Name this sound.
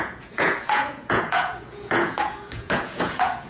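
ping pong ball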